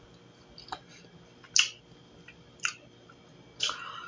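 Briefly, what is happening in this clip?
A person chewing with closed lips and sighing.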